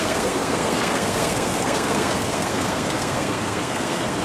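Shallow river current rushing steadily over and through a set fishing net, with scattered small splashes.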